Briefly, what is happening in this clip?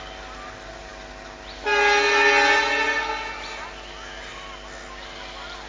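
WDM-3D diesel locomotive passing close by.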